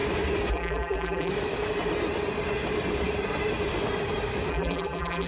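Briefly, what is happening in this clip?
Freight train of covered hopper cars rolling steadily past: continuous wheel-on-rail rumble with clickety-clack over the rail joints and a steady tone held throughout.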